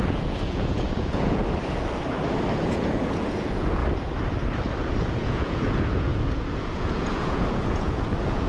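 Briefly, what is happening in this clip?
Wind buffeting the microphone over the steady wash of ocean surf breaking on rocks.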